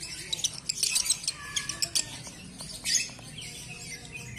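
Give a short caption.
Male Fischer's lovebird singing long, rapid runs of high, sharp chirps, the crackling 'konslet' chatter of a male in breeding condition.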